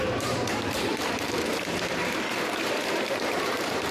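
Audience applauding, many quick hand claps together.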